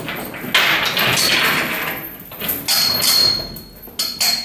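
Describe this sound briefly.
Vintage suitcase being unlatched and opened: a run of knocks, clacks and scrapes from its metal catches and lid. Two of the knocks leave a short ringing metal tone.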